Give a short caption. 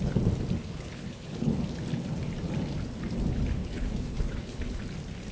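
Thunderstorm: steady rain with low thunder rumbling throughout.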